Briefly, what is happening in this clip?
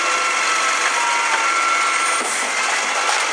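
Automated side-loader garbage truck running, with its engine and hydraulics whining steadily as the lifting arm works.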